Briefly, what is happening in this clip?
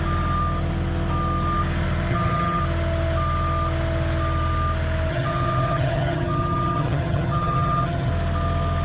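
Moffett truck-mounted forklift running and backing up, its reversing alarm beeping steadily over the engine while the engine note rises and falls a little.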